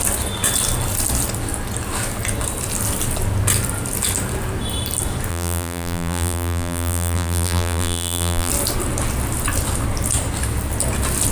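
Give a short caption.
A hand mixing rice and curry on a steel plate: wet, sticky squishing and clicking of fingers in the rice, with a few sharper taps against the metal plate.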